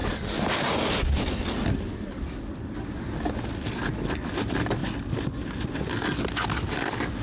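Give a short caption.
Hands fitting a quilted faux-leather and coil-grass car floor mat into a footwell: rustling and rubbing of the mat.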